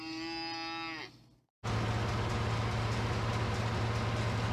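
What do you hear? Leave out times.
A single cow moo, one long call.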